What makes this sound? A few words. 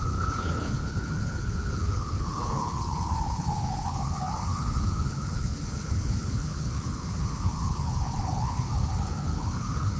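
siren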